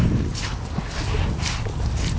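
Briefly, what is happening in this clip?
Footsteps crunching on a dirt track at a walking pace, over a low rumble of wind and handling noise on the microphone.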